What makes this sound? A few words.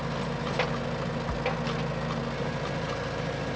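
engine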